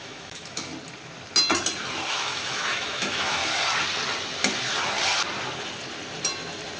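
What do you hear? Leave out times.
Metal spatula stirring ginger, green chilli and garlic paste into chicken and potatoes frying in a metal kadai: sizzling with scrapes and clicks of the spatula on the pan.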